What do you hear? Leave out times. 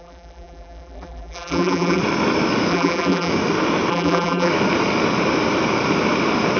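Two sharp clicks at a gas canister stove.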